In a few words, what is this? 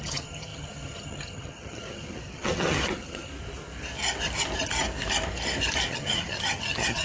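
whisk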